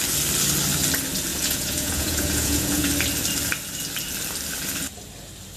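Freshly chopped onions sizzling as they drop into hot oil in a wok, stirred with a wooden spatula. About four and a half seconds in, the sizzling suddenly drops to a much quieter level.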